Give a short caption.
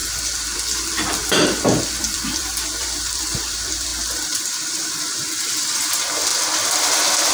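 Bulgur and rice frying in oil in a pan with a light sizzle as they are stirred.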